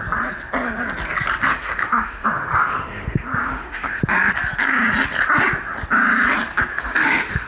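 Two small dogs play-fighting, growling in short uneven bouts as they wrestle.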